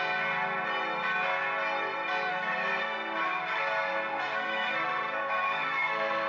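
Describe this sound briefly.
Five church bells of a monastery tower, tuned a°–cis'–e'–fis'–a', ringing together in a full peal, their strokes overlapping in a continuous, ringing wash.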